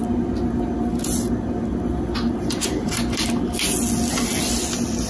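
Plastic release liner being peeled off the sticky pad of a Catchmaster window fly trap: faint crinkling with several light, sharp ticks of the film, over a steady low hum.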